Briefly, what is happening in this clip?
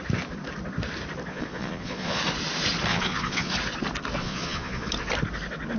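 A dog panting in repeated spells.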